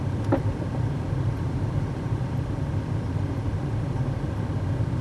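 Steady low machine hum, with one short sharp click about half a second in.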